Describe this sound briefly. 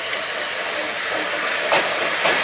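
Pair of ED45 electric locomotives coupled together, passing by.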